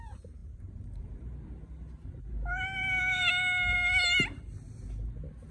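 Domestic cat meowing: the tail of a short meow fades right at the start, then nearly two and a half seconds in comes one long, level meow lasting about two seconds.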